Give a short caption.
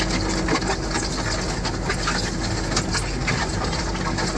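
Case 450 skid steer's four-cylinder diesel engine running as the machine drives, its engine speed shifting several times.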